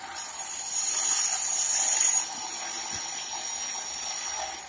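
A steady high-pitched hiss that starts about half a second in, is loudest for about two seconds, then drops to a fainter hiss that stops shortly before the end.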